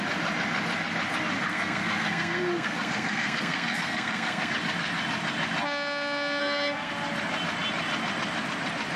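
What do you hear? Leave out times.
Pair of ALCo-design diesel locomotives running with a train, their engine and rail noise loud and steady, with a clickety-clack of wheels.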